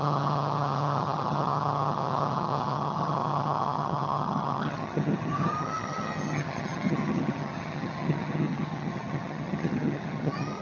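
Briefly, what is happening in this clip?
Amusement-park swing ride in operation.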